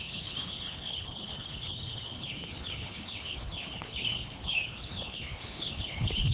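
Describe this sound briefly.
Songbirds calling, with many overlapping high chirps and rapid trills.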